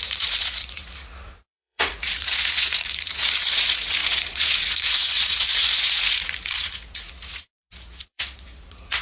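Clear plastic bag crinkling and crackling as it is pulled open and an oven mitt is worked out of it. It is heaviest in the middle and dies down about six and a half seconds in, with one sharp click near the end.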